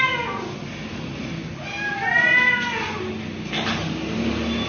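Young kitten meowing: two calls, one at the start and one about one and a half seconds in, each rising and then falling in pitch, with a third beginning at the very end.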